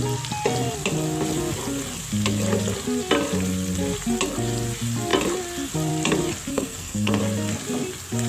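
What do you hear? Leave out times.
Sliced shallots, garlic and chillies sizzling in hot oil in a wok while a spatula stirs them, with frequent sharp clicks and scrapes of the spatula against the pan. A quiet tune of held notes changing pitch plays underneath.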